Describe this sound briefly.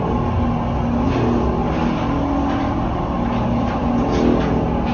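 Schindler 300A holeless hydraulic elevator travelling, heard from inside the car: the submersible pump unit gives a steady hum with several level tones, and a few light clicks come through it.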